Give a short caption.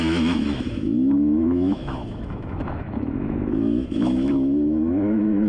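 Off-road dirt bike engine revving up and down hard as it is ridden fast along a muddy trail, with a few sharp knocks along the way.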